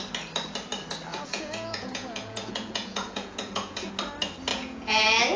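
Fork beating eggs in a ceramic bowl, clicking against the bowl about five times a second. About four and a half seconds in, a short, loud, wavering high-pitched sound, like a voice, cuts over it.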